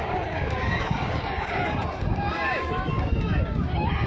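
Several voices shouting and calling out at once, overlapping throughout, over a steady low rumble.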